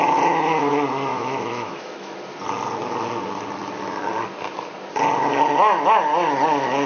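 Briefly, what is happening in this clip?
Shiba Inu growling and snarling at the brush while being groomed, a protest at the brushing. It comes in several swelling bouts.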